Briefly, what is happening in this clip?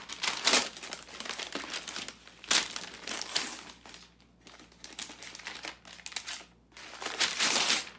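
Brown paper wrapping crinkling and rustling in irregular bursts as it is pulled off a large framed picture.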